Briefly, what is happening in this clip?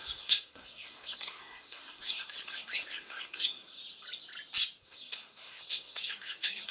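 Caged budgerigars chirping and chattering: a run of short, high twittering calls, broken by a few sharp clicks.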